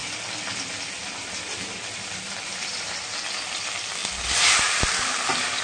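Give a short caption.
Batter-coated pumpkin flowers shallow-frying in oil in a pan.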